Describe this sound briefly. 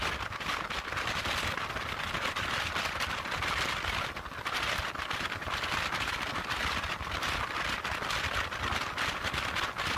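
Wind rushing and buffeting over the microphone on a motorcycle at motorway speed, crackling continuously, with a low rumble of the bike and road underneath.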